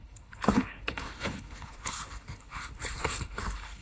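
Hands handling a leather card holder and its cardboard box and dust bag: irregular rustles and light clicks, with one sharper knock about half a second in.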